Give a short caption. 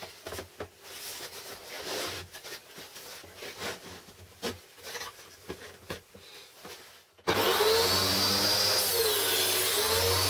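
Wood knocking and rubbing as a board and wooden jig are handled against the saw fence.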